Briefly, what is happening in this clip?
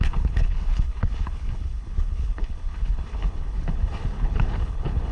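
Wind buffeting the camera microphone, a steady low rumble.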